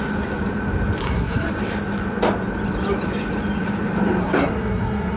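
A few knocks and one sharp clank about four and a half seconds in from a cant hook working a large pine log against the steel bed of a band sawmill, over a steady low hum.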